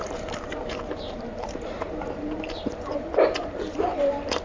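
Close-up wet eating sounds: chewing and lip-smacking of rice with oily mutton curry, with squelching as a hand squeezes and mixes the rice and gravy. A louder wet smack comes about three and a half seconds in.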